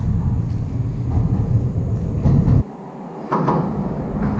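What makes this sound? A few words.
handling noise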